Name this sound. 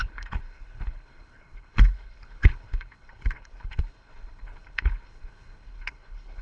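skiing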